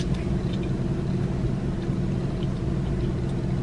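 Car idling, a steady low hum heard inside the cabin, with a few faint clicks just after the start.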